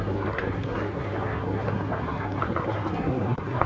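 Chongqing mala hot pot broth bubbling in a divided pot, a steady simmer with many small scattered pops.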